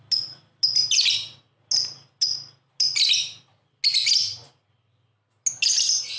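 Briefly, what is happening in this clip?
Lovebird giving its chattering 'ngekek' call.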